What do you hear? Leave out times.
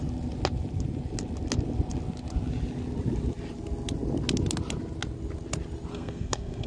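Wood fire crackling, with frequent sharp pops and snaps over a low steady rumble and hum.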